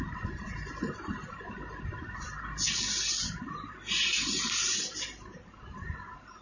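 Coloured pencil and hand scraping on drawing paper, with two short hissing scrapes a little past the middle. Low, uneven handling rumble runs underneath.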